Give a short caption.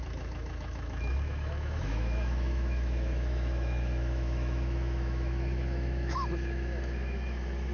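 Engine of a heavy work machine running just after being started.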